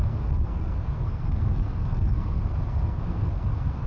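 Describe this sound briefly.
Steady low rumble of a car travelling at highway speed: road, tyre and engine noise that stays even throughout.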